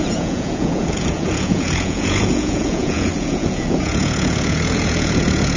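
Sea surf breaking and washing up the sandy beach, a steady rush of water with a low rumble underneath that grows in the second half.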